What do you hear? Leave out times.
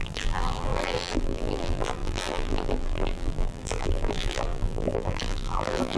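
Close-miked eating sounds of cream cake being bitten and chewed, wet mouth noises with many sharp clicks scattered throughout.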